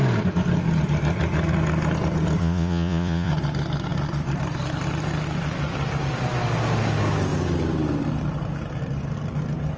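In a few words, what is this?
race car engine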